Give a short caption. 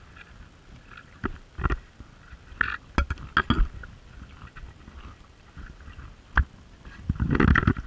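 Muffled knocks and bumps picked up underwater by a GoPro in its waterproof housing as the magnet-fishing line it rides on is dragged over the silty dock bottom. They come scattered and sudden.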